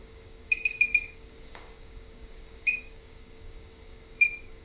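Two ClareBlend Mini microcurrent devices beeping: a quick cluster of four short high beeps about a second in, then single beeps about every second and a half. The two units are drifting back into sync after beeping out of step.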